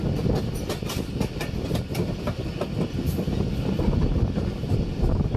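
Passenger train running along the track at moderate speed, its wheels clattering over the rails with a steady rumble and many sharp clicks, heard from an open carriage doorway.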